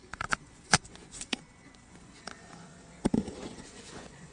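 Knocks, taps and rubbing from a tablet being handled right at its microphone while its charging cable is plugged back in, with sharp knocks about a second in and again past three seconds in.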